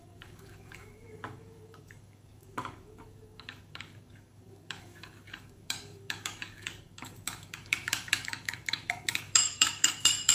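A metal spoon stirring maida and water into a thick paste in a ceramic bowl, clinking and scraping against the bowl. The clinks are sparse at first, then come rapidly, several a second, and loudest in the last few seconds.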